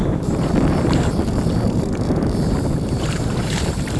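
Wind buffeting the microphone: a steady low rumble, with a few faint ticks.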